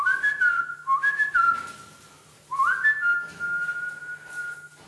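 Whistling: two short phrases of notes that step up in pitch, then a third that rises and holds one long steady note for about two seconds.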